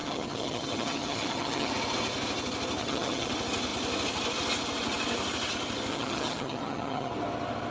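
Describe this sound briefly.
Homemade circular saw ripping a dry acacia log lengthwise, the blade rasping through the very hard wood over a steady engine drone.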